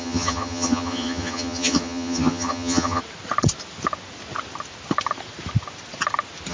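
Footsteps crunching on snow- and ice-pellet-covered pavement, about two steps a second, with one louder crunch about three seconds in.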